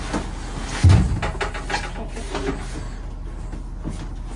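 A large race-car body panel being handled, with one loud thump about a second in, then lighter knocks and rustling.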